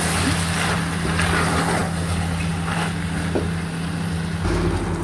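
A wooden spatula stirring beef liver stew in an aluminium pot, with a few soft scrapes over a steady low hum and hiss.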